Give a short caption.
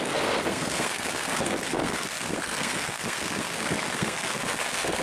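Heavy rain falling steadily, with many separate drops striking close to the microphone.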